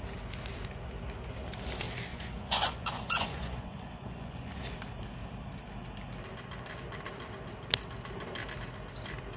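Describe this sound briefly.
Hamsters scurrying through wood-shavings bedding: faint scattered rustling.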